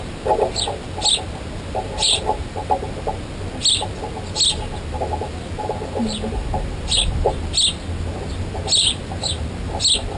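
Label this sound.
sparrow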